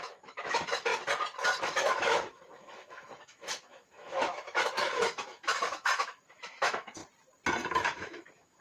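Pots, pans and cutlery clattering and knocking as cookware is handled, in several bursts with short pauses between them.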